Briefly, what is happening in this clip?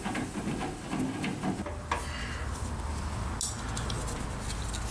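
Screwdriver backing out the screws of a car door striker plate: faint scraping and small metallic ticks.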